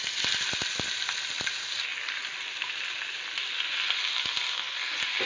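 Raw chicken pieces sizzling in hot oil with frying shallots in a nonstick pan, turned with a wooden spatula. The spatula knocks against the pan several times in quick succession about half a second in, and a few more times near the end.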